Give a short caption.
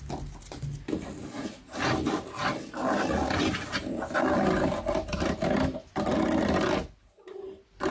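Fast fingertip tapping and scratching on the plastic buttons and panel of an exercise machine's control console, in a lo-fi recording.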